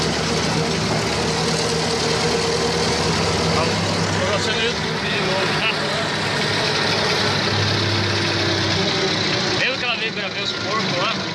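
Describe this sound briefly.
Massey Ferguson farm tractor's diesel engine running steadily as the tractor drives along a dirt track.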